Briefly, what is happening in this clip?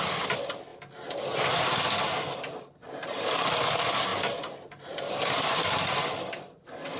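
Silver Reed punchcard knitting machine knitting lace: the carriage is pushed back and forth along the metal needle bed, a mechanical running noise on each pass with a brief pause at each end.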